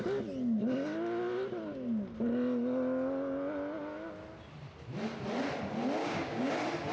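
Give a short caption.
Porsche 911 rally cars' flat-six engines revving hard, one car after another, the engine note climbing and dropping sharply with each gear change and lift.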